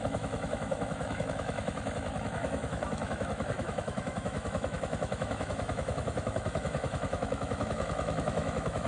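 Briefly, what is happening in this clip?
Bell UH-1 Huey-type helicopter hovering, its two-blade main rotor beating in a rapid, even rhythm.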